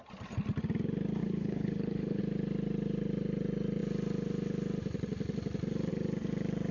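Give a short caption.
Small go-kart engine running steadily with a constant note.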